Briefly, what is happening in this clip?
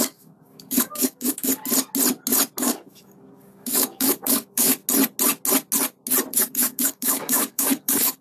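Steel knife blade stroked back and forth on a whetstone.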